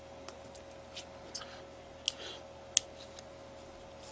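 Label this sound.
card pack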